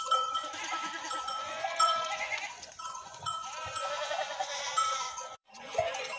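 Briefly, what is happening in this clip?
A flock of sheep and goat kids bleating, many calls overlapping, with animal bells ringing among them.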